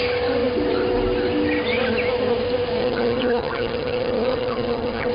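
Outdoor evening bush ambience: a steady, even drone with scattered short chirps over it.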